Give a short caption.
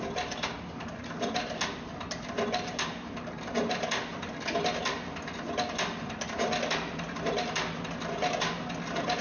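Cowboy CB4500 heavy-duty triple-feed harness stitcher, driven by a DC servo motor through a gear reducer, sewing slowly through four layers of 12–14 oz saddle skirting leather.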